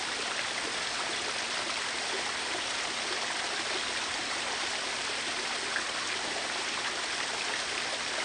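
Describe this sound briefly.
Garden waterfall water feature running: water falling and splashing in a steady, even rush.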